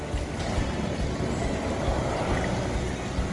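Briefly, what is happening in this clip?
Saen Saeb canal express boat's diesel engine running with a steady low rumble as the boat manoeuvres to turn around in the narrow canal.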